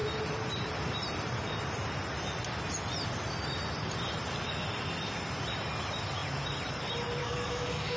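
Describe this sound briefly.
Outdoor ambience: a steady high-pitched insect trill over an even background hiss and low rumble, with a few faint short chirps.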